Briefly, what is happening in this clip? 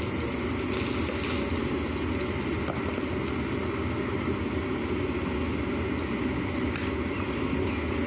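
Kobelco SK210HD hydraulic excavator running steadily under load as it digs, with scattered knocks and clatter of stones and gravel against the bucket.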